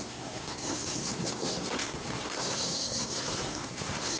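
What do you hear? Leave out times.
Rustling, crinkling and light patter of two capuchin monkeys tussling on a mesh playpen floor, with scattered small clicks and taps.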